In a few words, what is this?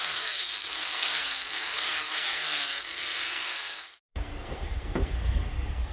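insects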